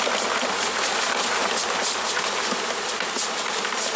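Honeybees buzzing around an opened hive, with a string of short, scratchy strokes as bees are swept off a honey frame into a bucket.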